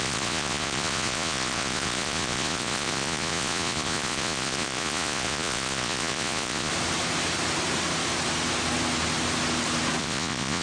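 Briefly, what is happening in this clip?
Steady, even rushing noise, like wind or running water.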